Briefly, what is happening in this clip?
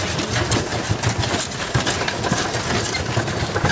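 Ox-cart rolling along, its wheels and frame rattling with many irregular knocks and clatters.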